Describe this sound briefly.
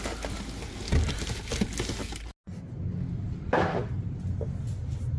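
Plastic wrapping crinkling and rustling as hands pull it back from a new wheel in its cardboard box.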